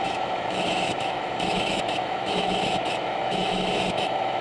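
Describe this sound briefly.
Small benchtop metal lathe running, a steady motor whine under the scraping of the cutting tool on a bushing held in the chuck.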